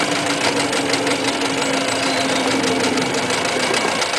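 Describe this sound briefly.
Toyota 9060 electric sewing machine running steadily, stitching through thick layers of denim jeans.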